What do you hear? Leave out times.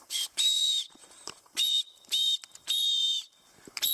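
Plastic safety whistle blown in many short, shrill blasts in irregular runs. It is being used to make noise and warn off a nearby black bear.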